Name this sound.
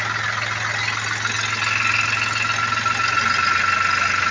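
tractor engine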